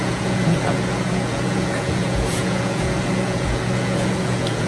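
Steady low hum with an even hiss of room noise, broken by a couple of faint short clicks.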